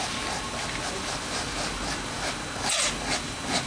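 Fine-tip Faber-Castell artist pen scratching on sketchbook paper in quick short strokes while drawing hair, faint, with one louder stroke about three seconds in.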